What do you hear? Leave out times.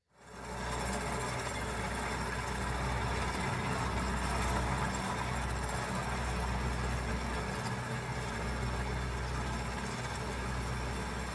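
Construction-site machinery running steadily: a deep hum under a loud, even noise that covers the whole range from low to high.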